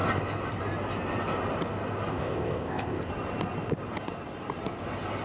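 Steady rushing wind and city noise from a high balcony, with a constant low hum underneath and a few light clicks in the middle.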